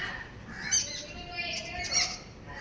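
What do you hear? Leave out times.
Birds calling, mynas among them: a run of short chirps and harsher calls.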